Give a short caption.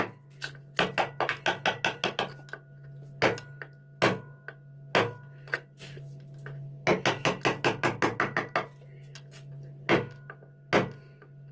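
Carving chisel being struck in quick runs of sharp taps, with single taps between, as it cuts the outline of a design into walnut.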